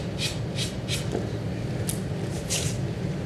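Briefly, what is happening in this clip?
Billiard chalk being rubbed on a cue tip: a run of faint, quick scratches.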